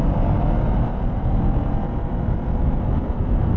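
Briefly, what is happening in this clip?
Honda CB500F motorcycle being ridden on the road, heard from the rider's camera: steady wind rush and rumble on the microphone over the engine.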